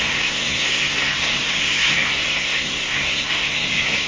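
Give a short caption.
Pot of sautéed squash and onions hissing steadily on a hot stove just after hot water has been poured in, stirred with a wooden spoon.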